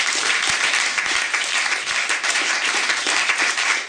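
A small audience applauding: many people clapping their hands together steadily.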